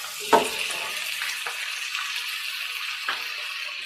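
Chopped onion and garlic sizzling in hot olive oil in a nonstick pan, a steady high hiss, with a few knocks and scrapes of a silicone spatula, the loudest about half a second in.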